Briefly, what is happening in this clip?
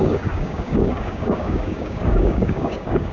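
Strong wind of 30-plus knots buffeting the microphone in uneven gusts, with water rushing and splashing past the hull of a sailboat under sail.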